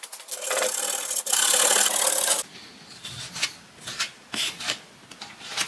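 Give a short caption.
Plastic spatula scraping white filler into a crack in a wooden chair frame.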